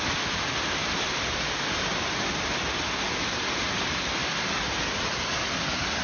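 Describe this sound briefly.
Vernal Fall's water plunging and spraying close by.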